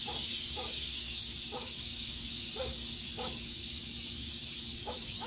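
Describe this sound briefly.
Steady high drone of cicadas.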